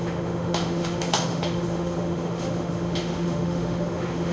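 A spoon stirring thick yogurt dip in a small bowl, with light, scattered clicks of the spoon against the bowl, over a steady low hum.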